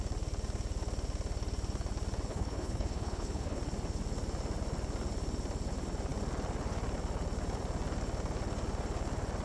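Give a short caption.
Mosquito ultralight helicopter's engine and rotor running steadily in flight, heard close up and loud.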